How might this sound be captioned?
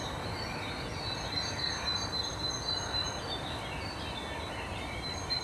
Soundscapes > Nature
The 'Dawn Chorus' can be heard on May 11, 2025, in Germany, Bavaria, Munich, Trudering early in the morning from 5:30 AM. Recorded in the urban area, mainly many different birds can be heard. The city with its S-Bahn trains, a bit of traffic, and very faintly, a cat can be heard. However, all of this is rather in the background.